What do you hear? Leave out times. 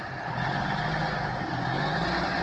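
Heavy truck engine running under load in deep mud, its note rising and falling.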